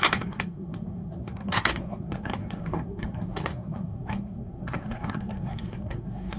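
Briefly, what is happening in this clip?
Plastic zip-top freezer bags crinkling, with scattered sharp clicks and crackles as their zip seals are pulled open and the bags are handled. A steady low hum runs underneath.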